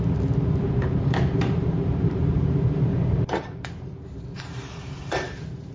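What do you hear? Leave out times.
Stainless steel pan on an electric hot plate.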